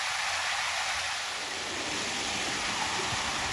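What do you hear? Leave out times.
Small rocky stream running over boulders, a steady rushing of water.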